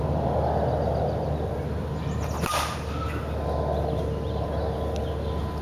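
A softball bat hitting a pitched ball: one sharp crack about two and a half seconds in, just after a brief swish of the swing.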